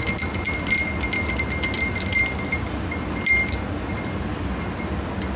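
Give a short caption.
Ice cubes clinking against a cut-glass tumbler of aam panna, the glass ringing with each clink, in two spells of repeated clinks.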